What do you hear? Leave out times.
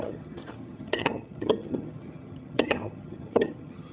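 Metal spoon stirring a dark liquid sauce in a small ceramic bowl, clinking against the bowl's side several times at uneven intervals.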